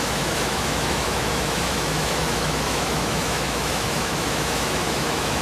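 Steady, even hiss of background noise with no distinct clicks, knocks or voices.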